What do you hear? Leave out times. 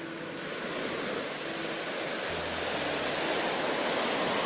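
Pacific surf breaking and washing up a sand beach, a continuous rush of waves.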